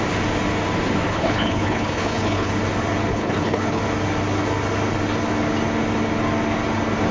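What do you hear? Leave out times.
Automatic forging line running with a steady low mechanical hum, several held tones over a noisy wash, and no hammer or press blows.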